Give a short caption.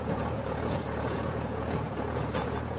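Solis Yanmar 5015 tractor's diesel engine running steadily under load as it pulls a rotary tiller, the tiller's blades churning through grassy soil with a constant patter of small knocks and rattles.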